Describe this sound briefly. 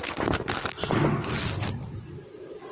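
Close handling noise as a hand touches and rubs at the floor-level camera.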